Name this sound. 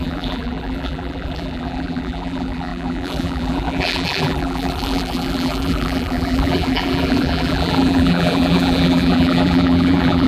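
tractor sprayer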